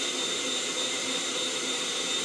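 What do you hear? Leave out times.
Philco stand mixer's electric motor running steadily, beating cake batter, with a steady whine.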